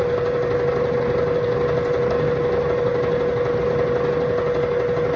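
Vertical milling machine with an end mill cutting along an aluminium bar, milling it thinner: a steady cutting noise with a steady whine through it.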